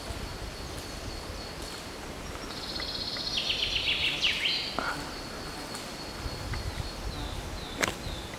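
Beech-forest ambience: a songbird sings a short phrase of rapid, high, falling notes about two and a half seconds in, over a thin steady high tone and a low rumble. A single sharp click comes near the end.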